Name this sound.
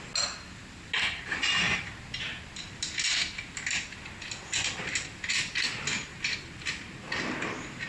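exercise machine assembly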